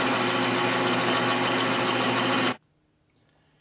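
South Bend metal lathe running steadily on a turning pass over a steel bar, an even mechanical hum with a whine. The sound cuts off suddenly about three-quarters of the way through.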